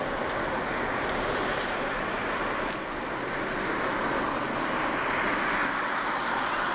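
Japan Airlines Boeing 777-300ER's GE90-115B jet engines running as it taxis, a steady jet noise.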